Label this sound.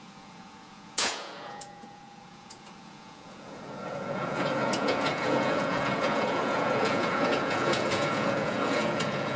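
pistol shot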